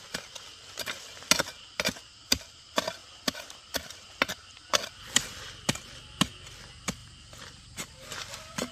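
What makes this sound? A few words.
hoe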